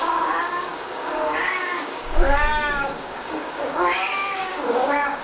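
Siamese cats meowing loudly and insistently at a closed shower door, about six drawn-out calls that bend up and down in pitch, the loudest about halfway through.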